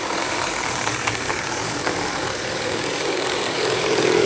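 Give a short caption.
HO scale model train running on the track, its small electric motor humming and wheels rolling on the rails.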